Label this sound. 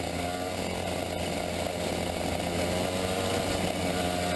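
kart engine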